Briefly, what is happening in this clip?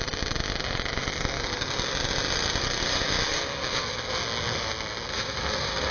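ATV (quad) engines running in the sand, a steady mixed engine noise with no single clear rev.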